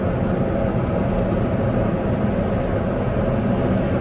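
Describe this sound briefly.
A car driving, heard from inside the cabin: steady engine and road hum with no change.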